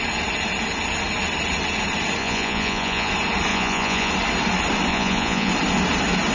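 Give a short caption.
Freight train hauled by a pair of 2ES6 Sinara electric locomotives approaching.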